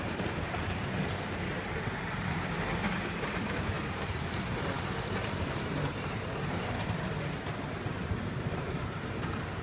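Model train running on the layout track: a steady rushing whir of its motor and wheels, with faint scattered ticks.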